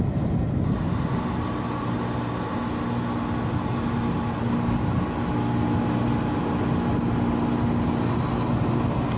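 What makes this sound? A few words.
wind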